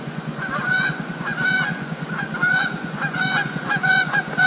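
Canada geese honking, repeated two-note honks that come more often and louder toward the end, over a steady low rumble.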